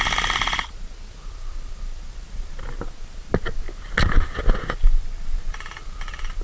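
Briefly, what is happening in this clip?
Electric gel blasters firing on full auto, a fast buzzing rattle from the motor-driven gearbox.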